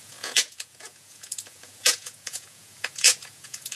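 Plastic shrink-wrap on a Blu-ray case being picked at and peeled off with fingernails: sharp crackles, three louder ones about a second or so apart, with lighter ticks between.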